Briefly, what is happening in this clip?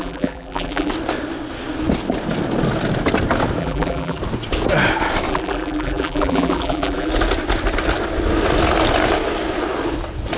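Mountain bike rolling fast down a packed-dirt trail: tyres rumbling over the ground with a steady hum, and scattered knocks and rattles from the bike over bumps.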